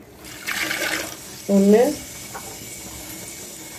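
Water being poured into an empty clay pot, a splashing hiss that starts about half a second in and carries on more steadily as the pot fills.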